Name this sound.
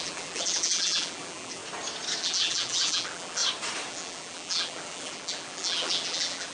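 sparrow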